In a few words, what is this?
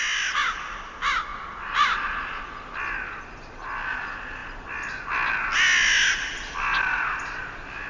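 birds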